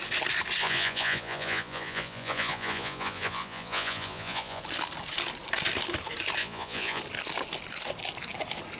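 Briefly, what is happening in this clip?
A dog chewing fried chicken bones, a fast irregular run of crisp crunches and cracks as the bones break between its teeth.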